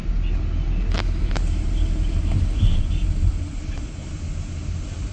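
Steady low rumble of a moving taxi, engine and road noise heard from inside the cabin, easing slightly after the middle, with two light clicks just over a second in.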